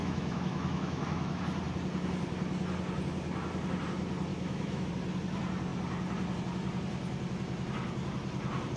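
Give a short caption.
A steady low mechanical drone that runs without a break or a change in pitch.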